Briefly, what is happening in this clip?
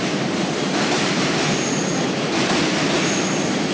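R160B subway train with Siemens propulsion pulling out and accelerating.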